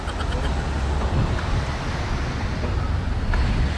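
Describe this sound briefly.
Steady rush of wind buffeting the camera microphone with a low rumble, as from riding a mountain bike along a trail.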